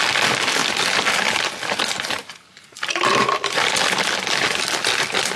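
Plastic bag of frozen strawberry and banana pieces crinkling as a hand rummages in it. The crinkling comes in two spells of about three seconds each, with a short pause about two and a half seconds in.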